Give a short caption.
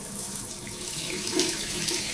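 Shower water running steadily, spraying and splashing onto a hand and the tiled wall.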